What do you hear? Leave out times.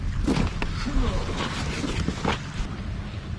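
Steady low rumble of wind on the microphone over small waves lapping on a stony shore.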